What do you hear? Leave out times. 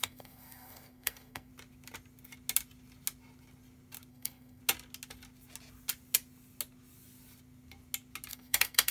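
Plastic screen bezel of an HP Pavilion gaming laptop being pressed onto the display lid by hand: a scattered run of sharp plastic clicks and snaps as it seats, with a quick flurry of them late on. A steady low hum runs underneath.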